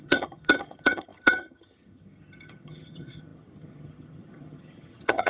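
A hammer is driving a punch against a caravan wheel hub's bearing outer race (cup) to tap it out of the hub. It gives five ringing metallic strikes in quick succession, about two and a half a second, then a pause, then a quick cluster of about three more strikes near the end.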